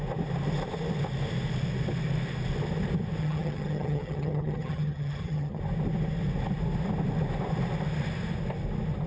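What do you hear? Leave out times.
2011 Subaru WRX's turbocharged flat-four engine driven hard on a dirt rally course, its note rising and falling, with a steady rush of tyres and road noise underneath.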